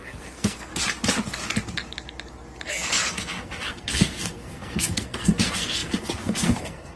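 A kitten scrabbling about inside an empty plastic cat-litter jug: a run of scratches, taps and knocks on the plastic, the sharpest knock a little under four seconds in.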